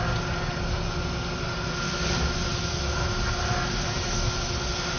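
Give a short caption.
Five-axis CNC milling machine cutting a metal part under flood coolant.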